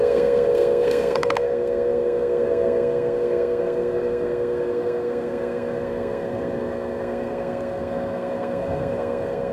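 A steady hum of several held tones, with a quick rattle of clicks about a second in.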